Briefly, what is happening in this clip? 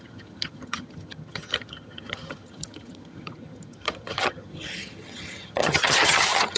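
Newspaper rustling and crackling, with scattered light crackles and ticks.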